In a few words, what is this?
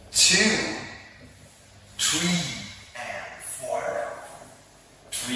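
man's voice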